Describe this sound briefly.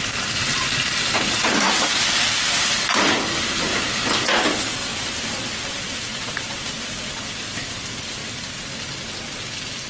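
Potatoes, onion and pork sizzling in a frying pan, the sizzle slowly fading, while a utensil stirs them and knocks and scrapes against the pan.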